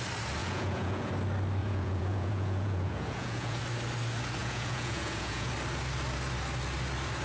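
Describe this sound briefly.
A loud, steady low mechanical drone with an even hiss over it, its hum growing and easing a few times.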